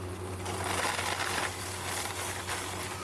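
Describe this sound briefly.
A few scattered knocks and clicks over a low steady hum.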